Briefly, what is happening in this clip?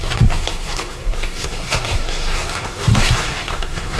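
Hands rummaging through a cloth bag of fortune cards: fabric rustling and cards shifting inside.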